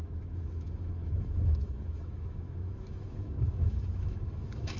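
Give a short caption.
Cabin drone of a 2024 Hyundai Creta on the move: a steady low rumble from the road and its 1.5-litre non-turbo petrol engine, swelling a little at times.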